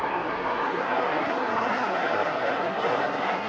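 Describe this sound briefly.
Boeing 787 jet airliner passing low overhead on final approach, its engine roar building, peaking and fading away. A thin whine in the roar drops slowly in pitch as it goes by.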